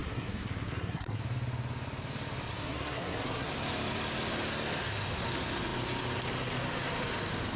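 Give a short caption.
A motor vehicle's engine running close by in street traffic.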